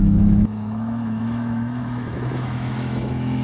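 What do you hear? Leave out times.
Pontiac Bonneville race car's engine running hard under acceleration.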